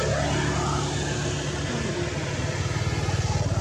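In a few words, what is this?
traffic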